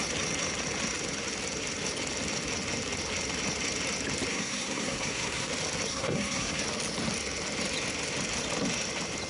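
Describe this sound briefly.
Radio-controlled scale crawler trucks driving over a rocky trail: small electric motors and gearboxes whirring, with scattered knocks of tyres and chassis on rock.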